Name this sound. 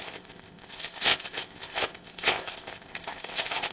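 card pack wrapper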